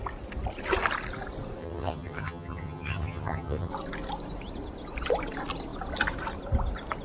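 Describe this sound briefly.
Double-bladed paddle stroking through calm river water beside a Hornbeck canoe: a splash at each blade entry, with water dripping and trickling off the blades between strokes.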